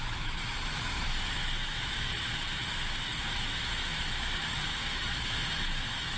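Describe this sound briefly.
Single-engine Cessna's piston engine and propeller running steadily during the approach to landing, mixed with a loud, even rush of wind over a camera mounted on the outside of the fuselage.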